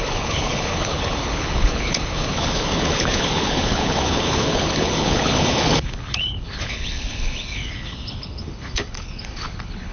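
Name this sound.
waterfall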